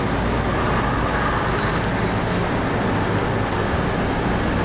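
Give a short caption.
Steady loud background rumble and hiss with a low hum.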